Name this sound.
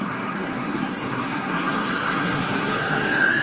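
siren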